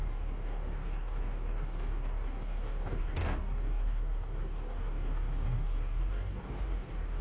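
Steady rumble inside a pickup's cab with its engine running in heavy rain. A single sharp knock about three and a half seconds in is the loudest sound.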